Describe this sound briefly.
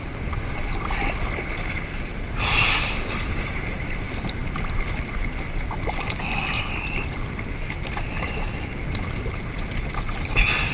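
Sea kayak paddle strokes.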